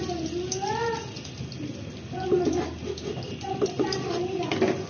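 A spoon scooping ghee out of a tin, with a few light clicks, over a steady hiss and a faint voice.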